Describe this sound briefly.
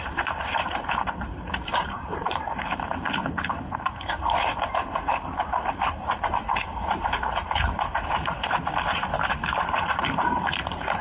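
A person chewing a mouthful of rice and curry, with wet mouth smacking heard as a dense run of small clicks and a few soft low thumps.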